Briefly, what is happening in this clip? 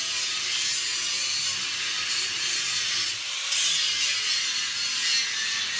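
Angle grinder cutting into the sheet-metal body of a Land Cruiser.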